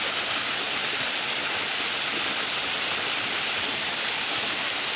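Small waterfall spilling down stepped rock ledges into a shallow pool: a steady, bright rush of falling water.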